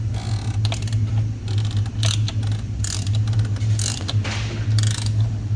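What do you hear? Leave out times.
Ratchet wrench clicking in repeated bursts as a socket turns the cap of the engine's top-mounted oil filter housing for an oil filter change. A steady low hum runs underneath.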